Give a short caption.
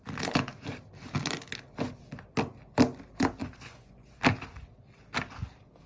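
Thick white slime being squeezed, folded and stretched by hand, giving irregular rapid pops and crackles.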